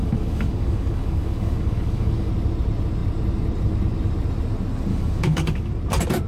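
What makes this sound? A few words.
truck engine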